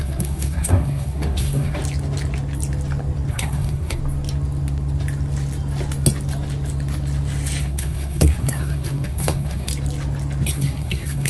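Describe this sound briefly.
Close-miked eating: forks tapping and scraping on steel plates and the chewing of Singapuri noodles, heard as scattered sharp clicks over a steady low hum.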